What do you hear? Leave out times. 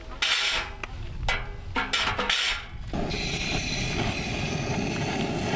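Metal parts of a new Moble folding fire pit clinking and scraping as it is fitted together, in irregular clatters.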